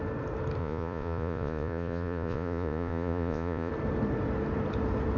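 Portable induction cooker running at full power, its fan giving a steady hum with a constant tone, while hot oil crackles faintly with small pops around a prawn cracker frying in a small pan.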